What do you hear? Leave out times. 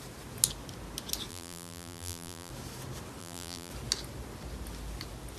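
7 mm circular knitting needles clicking faintly and irregularly as stitches are purled.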